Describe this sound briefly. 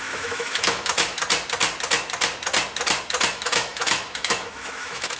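Mechanical power hammer striking hot steel in rapid, evenly spaced runs of blows, with a steady hum under them.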